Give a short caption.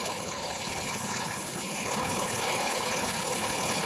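Scroll saw running, its fine blade cutting through 6 mm aluminium tube.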